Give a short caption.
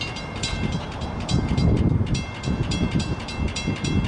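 Railroad grade-crossing warning bell ringing in rapid, even strokes, signalling an approaching train.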